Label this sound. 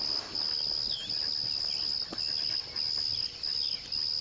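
insects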